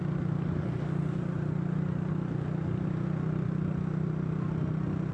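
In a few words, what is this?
vehicle engine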